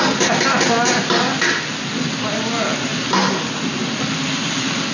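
Food sizzling on a teppanyaki steel griddle, with a quick run of sharp metal clicks in the first second and a half and one more about three seconds in, from spatulas striking the hot plate.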